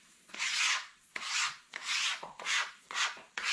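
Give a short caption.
Plastic bench scraper scraping across a wooden cutting board to gather minced garlic, in about nine short, sharp strokes.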